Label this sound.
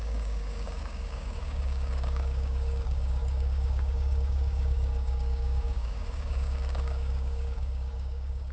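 truck engine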